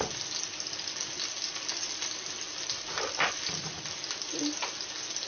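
Chicken frying in a pan, a steady sizzle, with a few knocks of a knife cutting through a bell pepper onto a bamboo cutting board.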